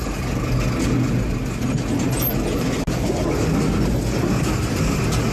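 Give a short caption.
Engine and running noise inside the cab of a small motor vehicle driving along a narrow-gauge railway track: a steady low drone that continues evenly throughout, with a few faint clicks.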